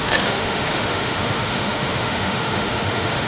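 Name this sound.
stream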